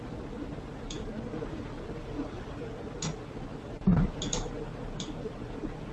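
Computer mouse clicking, about eight sharp, scattered clicks over a near-silent room tone, with one heavier knock about four seconds in.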